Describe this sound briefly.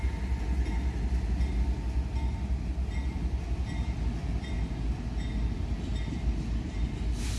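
A freight train's flatcars carrying containers rolling past close by: a loud, steady low rumble with wheel clatter on the rails.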